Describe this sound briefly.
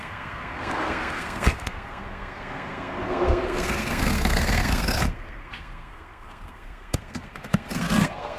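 Cardboard box being cut open and handled: rubbing and scraping of cardboard.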